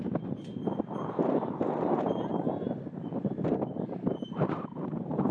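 Wind buffeting the microphone in uneven gusts, a loud rushing noise.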